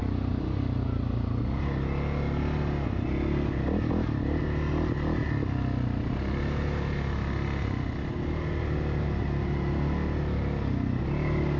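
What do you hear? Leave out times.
ATV engine running continuously under way, its pitch rising and falling with the throttle.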